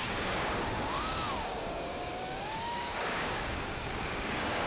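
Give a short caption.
FPV racing quadcopter's brushless motors whining, the pitch sweeping up and down several times with the throttle, under heavy wind rush over the onboard camera's microphone.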